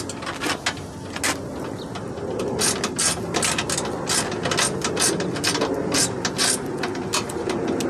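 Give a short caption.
Hand ratchet wrench clicking in short, quick runs with brief pauses between, as fasteners are worked loose.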